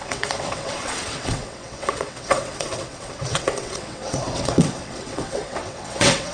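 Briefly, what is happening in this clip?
Handling noise of a tablet being fitted into a folio case and the cover folded shut: scattered light taps, rubs and clicks of fingers and case.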